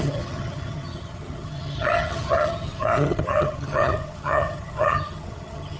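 A dog barking: a run of about seven short, high barks, roughly two a second, starting about two seconds in.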